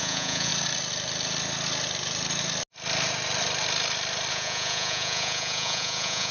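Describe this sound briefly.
Rail-cutting machine with a small petrol engine running at speed while its abrasive cut-off disc grinds through a steel rail, a steady engine note under a harsh grinding hiss.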